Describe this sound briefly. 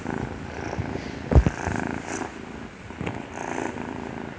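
Calico kitten purring steadily as it is stroked.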